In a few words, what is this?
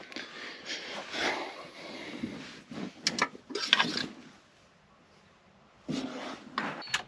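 tractor engine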